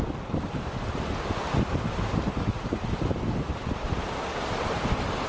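Wind buffeting the microphone over the steady rush of a fast-flowing river.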